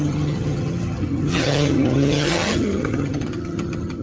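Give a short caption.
Jeep Cherokee XJ engine being revved hard in the mud, its pitch rising and falling over and over.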